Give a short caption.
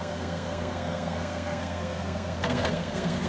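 Case compact track loader working: its diesel engine runs steadily while the reverse alarm beeps in two spells, one long and one short. Several sharp knocks and scrapes come from the bucket and tracks while it cleans up a gravel pile.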